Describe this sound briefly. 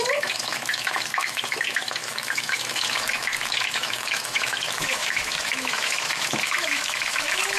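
Flour-dredged squirrel pieces deep-frying in hot corn oil: a dense, steady crackling sizzle.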